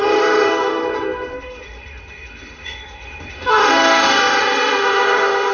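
Diesel freight locomotive's multi-chime air horn sounding two blasts, a short one at the start and a long one from a little past halfway. Under it is the low rumble of the passing locomotives.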